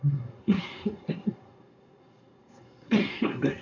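A person coughing twice, faint, the coughs about two and a half seconds apart.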